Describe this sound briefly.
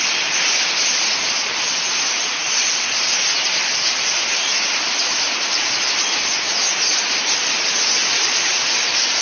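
A large flock of birds calling all at once: a steady, continuous chatter of countless overlapping high chirps, with no single call standing out.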